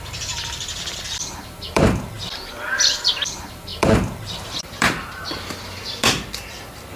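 Four sharp chopping blows, one to two seconds apart, as an axe splits a firewood log and a machete hacks a thin branch. Birds chirp between the blows.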